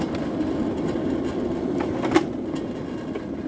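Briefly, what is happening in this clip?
Ride-on miniature-railway locomotive and freight cars rolling along the track with a steady rumble.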